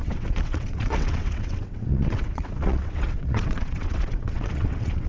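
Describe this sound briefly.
Loud wind rumble buffeting a helmet-mounted camera at speed, with frequent short clattering knocks from the bike jolting over a rough, wet dirt trail.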